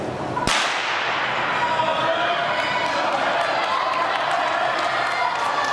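A starter's pistol fires once, a single sharp crack with an echo, about a second in, starting a sprint race; spectators then shout and cheer.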